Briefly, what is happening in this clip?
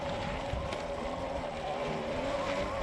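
Rawrr Mantis 72-volt electric dirt bike under way: a steady electric motor whine, with a lower tone that dips and rises as the speed changes, over a low rumble of wind and tyres on dry leaves.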